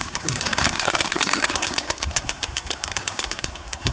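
A flock of pigeons pecking and moving about on soil, with wing flaps: a quick, continuous run of small clicks and taps over a low rumble.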